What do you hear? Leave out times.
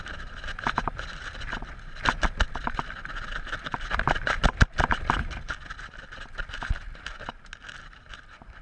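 Mountain bike rattling and clattering down a rough, rocky trail, with many sharp knocks from the wheels hitting rocks and the bike's parts shaking.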